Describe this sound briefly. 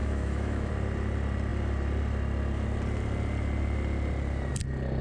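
2007 Yamaha Kodiak ATV engine running steadily as the quad pushes snow with its front plow blade.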